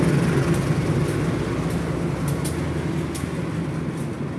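CC 203 diesel-electric locomotive passing slowly at close range, its diesel engine running with a low hum. The hum is loudest about half a second to half a second in and then slowly eases, with a few light sharp clicks over it.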